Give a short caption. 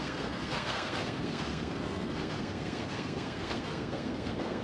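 Freight train of Falns bulk hopper wagons, headed by an electric locomotive, rolling past close by: a loud, steady rumble and rattle of steel wheels on the rails, with repeated clatter of wheels over the rail joints.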